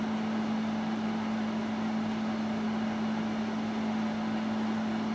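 Carrier window air conditioner running normally, its fan blowing and compressor on: a steady hum over an even rush of air.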